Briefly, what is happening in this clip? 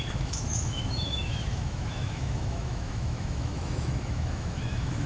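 Outdoor background noise: a steady low rumble with a few short, high chirps scattered through it.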